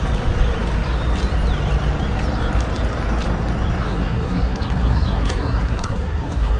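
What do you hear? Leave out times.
Steady low rumble of motor traffic, with birds chirping over it now and then.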